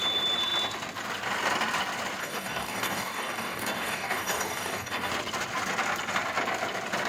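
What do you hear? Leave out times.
Steady hiss of rain and tyres on a flooded road, heard from inside a slow-moving car.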